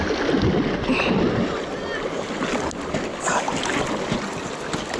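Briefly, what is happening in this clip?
Fast river current rushing, with wind buffeting the microphone and scattered light clicks.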